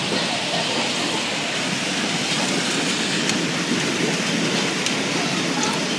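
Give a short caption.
A hailstorm: hail and heavy rain pelting down in a steady, dense rush, with a few sharp clicks of single hailstones striking hard surfaces.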